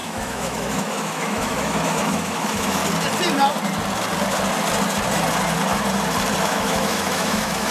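Small electric coffee huller running as it strips the parchment husk from dried coffee beans: a steady, dense whirring rush over a low hum. It swells over the first second or two and then holds level.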